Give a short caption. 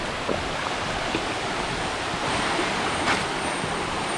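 Waterfall and stream water rushing steadily, with a few faint knocks over the top.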